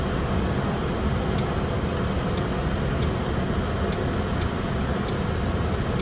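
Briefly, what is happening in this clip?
Steady low hum inside the 2022 Audi Q5's cabin.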